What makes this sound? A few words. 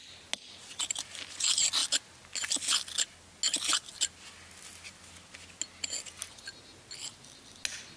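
hammer and chisel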